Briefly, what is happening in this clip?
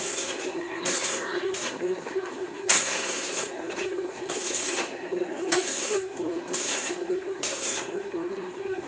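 Electric arc welding on a steel frame: the arc crackles and hisses in short bursts that keep stopping and restarting, with a steady low hum underneath.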